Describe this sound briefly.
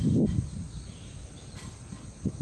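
Outdoor ambience with a steady high insect drone and a few short bird chirps.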